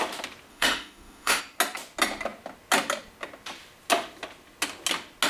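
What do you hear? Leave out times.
Ceramic mug clinking against a coffee maker's glass carafe again and again.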